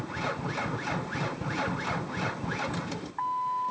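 Car starter motor cranking the engine over and over, about three turns a second, without the engine catching: the long cranking of a hard-starting engine. Near the end a steady beep lasts about half a second.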